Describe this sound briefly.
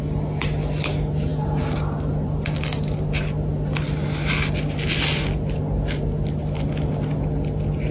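Metal fork scraping and clicking against a round cracker and a stone countertop while spreading soft roasted garlic.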